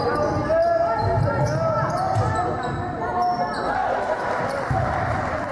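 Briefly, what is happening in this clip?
Basketball bouncing on a hardwood gym floor during a game, with players' voices calling out, echoing in a large sports hall.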